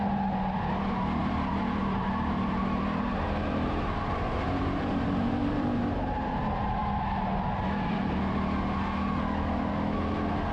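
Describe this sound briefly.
Flying Tiger race car's engine running hard at racing speed, heard from inside the cockpit.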